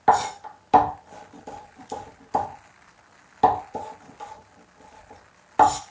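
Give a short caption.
Wide-bladed kitchen knife dicing tomato on a bamboo chopping board: about ten sharp chops at an uneven pace.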